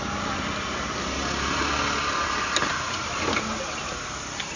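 Low, steady rumble of a motor vehicle that fades out about halfway through, with a few light clicks near the middle.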